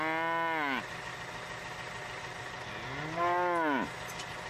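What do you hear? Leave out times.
Cows mooing.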